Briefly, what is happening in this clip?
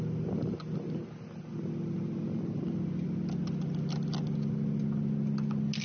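A wrench clinks against a car battery's terminal clamp a few times as the battery is connected, over the steady hum of an idling engine.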